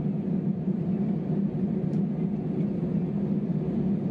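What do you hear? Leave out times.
Steady low hum of an airliner's jet engines and air system heard from inside the cabin while the plane taxis on the ground.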